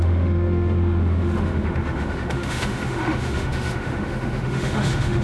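A small fishing boat's engine runs steadily while under way, with a deep hum that eases off about one and a half seconds in. A few light knocks come later.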